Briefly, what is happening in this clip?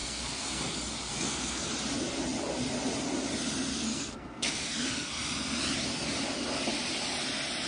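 Pressure washer jet spraying water onto a car's bodywork.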